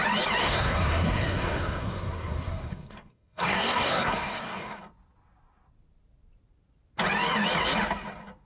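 A car engine starting and revving, heard three times as sudden bursts that each fade away within a second or two, with a wavering pitch.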